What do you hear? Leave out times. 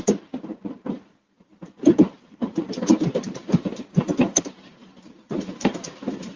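Irregular bursts of rustling and clicking in clusters, with short quiet gaps between them.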